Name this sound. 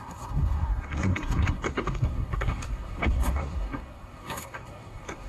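keys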